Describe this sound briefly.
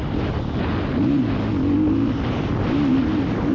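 Husqvarna FE 350 enduro bike's single-cylinder four-stroke engine, heard from the rider's position while it is ridden hard along a dirt trail. The revs rise and fall over and over as the throttle is opened and shut.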